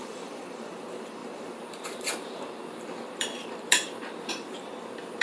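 Metal fork clinking and scraping against a plate of noodles and fried chicken: about seven short, sharp clinks, starting about one and a half seconds in.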